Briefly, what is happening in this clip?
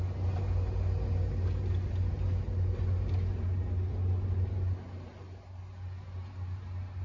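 Volvo B7TL bus's six-cylinder diesel engine, heard from inside the bus, running under load as a loud deep rumble.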